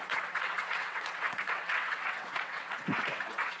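Congregation applauding, faint and scattered, over a steady low hum.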